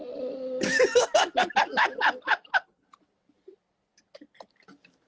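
A man laughing hard: a quick run of about ten loud 'ha' bursts, roughly five a second, that stops about three seconds in. Only a few faint small sounds follow.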